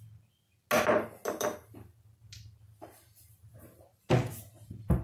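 Casino chips clacking as they are handled and set down on a craps table layout: a sharp clack about a second in, a few lighter clicks right after it, and two more knocks near the end.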